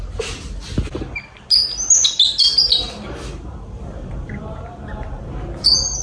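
Baby monkey squeaking: a quick run of high, chirpy squeaks that jump between pitches about one and a half seconds in, then one more high call near the end that slides down in pitch. Soft rustling of bedding comes before the squeaks.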